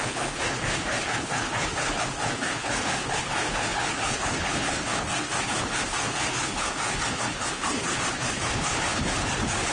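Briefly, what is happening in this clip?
Narrow-gauge steam locomotive working along the line.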